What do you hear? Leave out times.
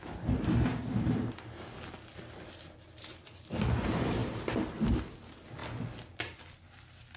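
Hands crushing chunks of gym chalk, plain and dyed, into loose powder in a cardboard box: irregular crunches and soft thuds as pieces break.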